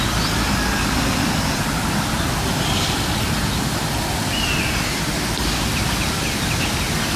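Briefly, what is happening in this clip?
Steady low outdoor rumble.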